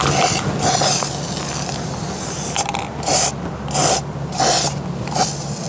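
Aerosol can of Rust-Oleum dead flat top coat spraying onto a plastic duck decoy: a hiss of about two seconds, then four short puffs.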